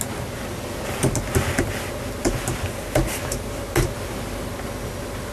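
Computer keyboard being typed on: a short, uneven run of faint key clicks, about seven or eight strokes, as a short file name is entered.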